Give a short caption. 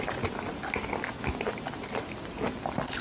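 A person biting into and chewing ripe figs close to the microphone: soft, wet mouth sounds with many small clicks and smacks.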